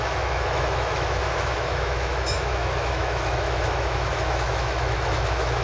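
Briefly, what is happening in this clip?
Scania Enviro 400 double-decker bus under way at road speed, heard from inside: a steady low engine drone with road and tyre noise.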